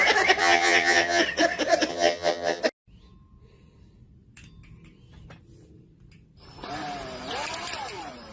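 A loud, rapid rhythmic clatter with a wavering tone over it, which cuts off abruptly nearly three seconds in. About six seconds in, an electric drill starts spinning a two-stroke engine's crankshaft with its connecting rod and piston fitted, its motor whine rising and falling, then running steady.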